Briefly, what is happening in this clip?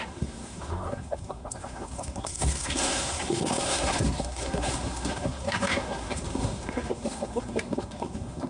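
Domestic hens clucking softly as they eat from a metal feed pan, with rustling and a few sharp knocks.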